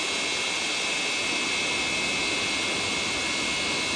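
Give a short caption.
Steady, high-pitched jet turbine whine from a parked Antonov An-225 Mriya, several tones held steady over a constant rushing hiss.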